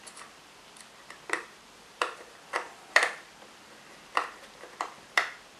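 Small screwdriver working the battery-cover screw on the plastic back of a DT-9205A multimeter: a series of light, irregular clicks as the blade seats and turns in the screw head, about eight in all, the loudest a little past the middle.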